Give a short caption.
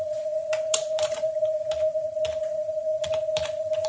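Icom transceiver's CW sidetone held as one unbroken steady tone, the rig stuck keyed down in transmit. This is the error the title lays to hamlib with the TLF logger.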